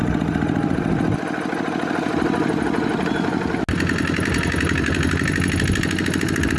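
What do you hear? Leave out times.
Two-wheel walking tractor's single-cylinder diesel engine running steadily under heavy load, pulling a trailer stacked with rice sacks over a muddy track.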